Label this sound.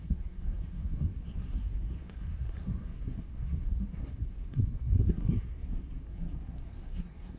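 thunder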